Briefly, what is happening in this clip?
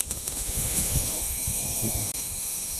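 Portable butane gas stove burning with a steady hiss, with irregular low rumbling and scattered small clicks.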